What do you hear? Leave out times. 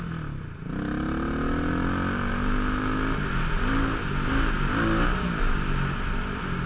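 Supermoto motorcycle engine running hard, its pitch rising and falling repeatedly as the rider accelerates, shifts and rolls off the throttle, heard from the rider's helmet.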